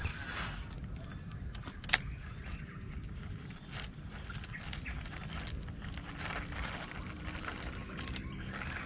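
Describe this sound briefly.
Steady high-pitched insect chorus, crickets or cicadas, over a low outdoor rumble, with a few sharp clicks.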